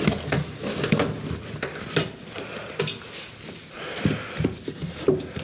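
Camera backpacks being pushed and settled into a bicycle trailer's box: fabric rustling with many irregular small knocks and clicks against the trailer.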